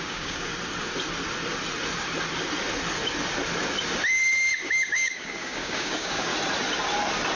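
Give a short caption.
Steam locomotive approaching with a steady rushing noise that grows louder.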